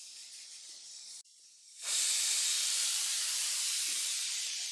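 Starchy water pouring out of a pot of boiled rice through its perforated strainer lid: a loud, steady hissing rush that starts about one and a half seconds in, after a quieter hiss that cuts off.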